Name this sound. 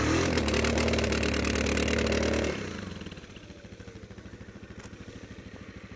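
ATV engine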